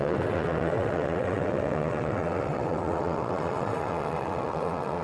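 Boeing 737-800's CFM56-7B26E jet engines running at low taxi thrust as the airliner rolls slowly past. It is a steady, even rumble that slowly gets quieter as the jet moves away.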